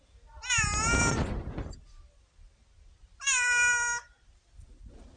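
Two cat meows, the first wavering in pitch over a low rumble, the second a shorter, steady call about two seconds later.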